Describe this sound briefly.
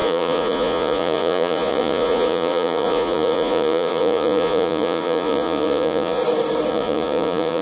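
Two fidget spinners spinning against a tabletop, a steady whirring buzz.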